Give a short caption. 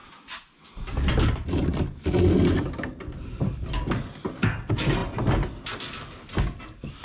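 Plastic bags rustling and knocks against a metal dumpster as someone moves about inside it. The noise gets louder.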